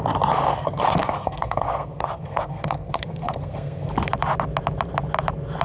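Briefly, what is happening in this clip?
Scraping, rustling and many sharp irregular clicks and taps of someone moving about in a cramped crawl space, over a steady low hum.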